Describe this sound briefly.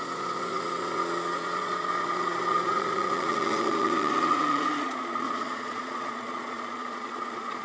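A Zontes G1X 125's single-cylinder engine runs steadily under way. An oncoming motorcycle grows louder with its engine note slowly rising.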